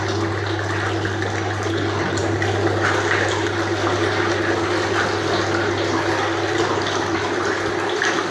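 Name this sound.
water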